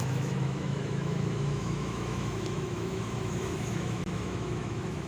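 A motor vehicle's engine running steadily out of sight, a low, even hum.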